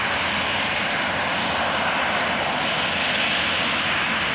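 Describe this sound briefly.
Boeing 737-800's CFM56-7B turbofan engines running at taxi power: a steady jet whine over a low rumble.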